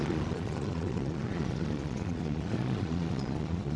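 Cammed 2006 Corvette Z06's 7.0-litre LS7 V8 with long-tube headers idling with an uneven, choppy lope while the car creeps forward.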